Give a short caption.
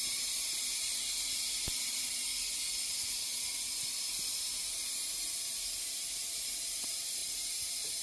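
Compression driver under power test, reproducing a steady high-pitched hiss of noise test signal.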